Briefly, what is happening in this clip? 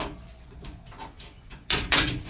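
Glass door panes of an Animal Plastics plastic reptile cage being set into its track and slid along it, with a few short knocks and clunks.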